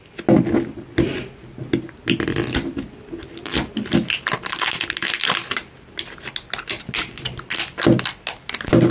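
Clear plastic wrapping being picked at and peeled off a small plastic toy capsule by hand: a run of irregular crinkles and small tearing crackles.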